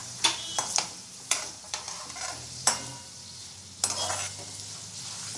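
Peanuts and whole spices frying in hot oil in a metal wok, sizzling steadily, while a metal slotted spoon stirs them, clinking sharply against the pan several times and scraping across it about four seconds in. The oil tempering for poha chivda, with the peanuts being roasted until reddish.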